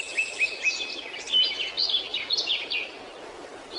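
Small birds chirping: a quick run of short, high chirps and twitters for about three seconds, then fading to a faint hiss.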